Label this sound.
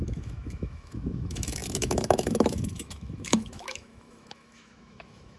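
water splash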